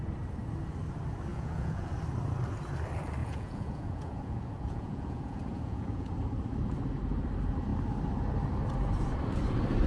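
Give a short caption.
Street traffic ambience.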